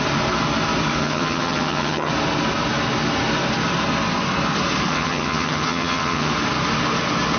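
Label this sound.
boiling pot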